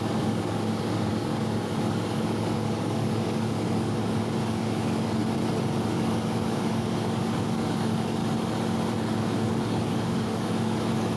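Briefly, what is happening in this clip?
Light single-engine propeller airplane's engine and propeller droning steadily in flight, heard inside the cockpit.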